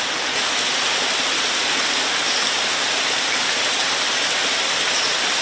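Steady rush of running water flowing into a hatchery tank, even and unbroken.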